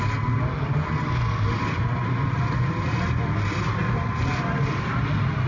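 Engines of several banger-racing cars running and revving together in a pile-up: a dense, steady engine noise with no break.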